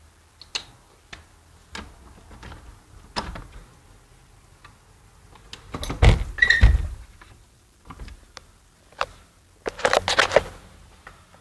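Scattered clicks and knocks, with two louder rattling clusters about five and a half to six and a half and nine and a half to ten and a half seconds in.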